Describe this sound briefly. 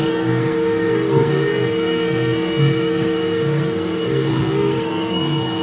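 Small CNC mill cutting a white plastic ball with an end mill: steady motor whine, with lower motor tones that switch pitch back and forth in a repeating pattern as the machine moves the tool around the ball.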